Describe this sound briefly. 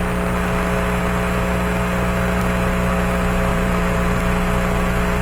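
Steady electrical hum and hiss from the mission's radio audio channel with no voice traffic, several fixed tones held unchanged throughout.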